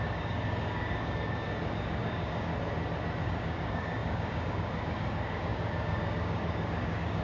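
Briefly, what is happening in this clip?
Diesel limited express railcar's engines running steadily.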